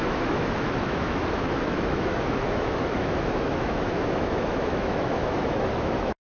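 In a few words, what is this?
ocean waves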